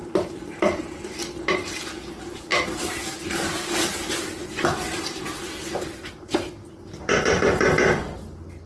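Wooden spoon stirring and scraping rice in a stainless steel pot, knocking against the side now and then. A louder stretch of scraping and clatter comes near the end, and the sound cuts off suddenly just before the end.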